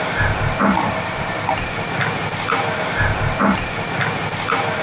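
A handful of faint single clicks of a computer mouse, spaced about a second apart, over near silence.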